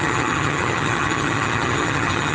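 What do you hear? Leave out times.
JCB 3DX backhoe loader's diesel engine running steadily as its backhoe arm works.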